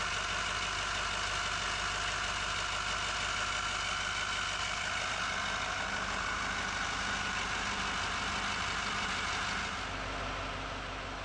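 2018 Duramax 6.6-litre V8 turbodiesel (L5P) idling steadily on its first run after a turbo replacement. A squeak comes from the power steering, which is low on fluid and foaming.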